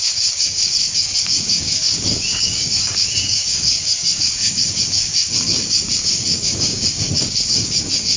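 Chorus of cicadas buzzing, a steady high-pitched drone with a fast, even pulse.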